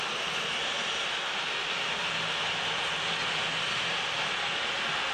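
Large stadium crowd making a steady roar of many voices.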